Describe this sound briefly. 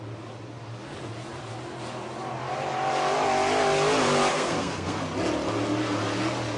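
Dirt late model racecar's 602 crate V8 running hard laps around a dirt oval.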